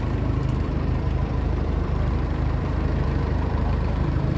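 Passenger boat's engine running steadily as the boat crosses the river, with a low, even drone.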